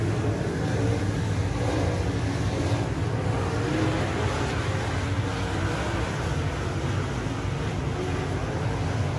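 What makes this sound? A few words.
race car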